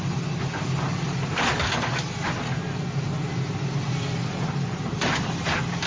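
Excavator's diesel engine running steadily as it works an overturned truck into the breach, with a few short rasping noises around one and a half seconds in and again near the end.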